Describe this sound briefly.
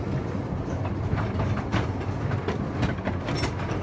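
Groudle Glen Railway narrow-gauge train carriage rolling along the track: a steady low rumble.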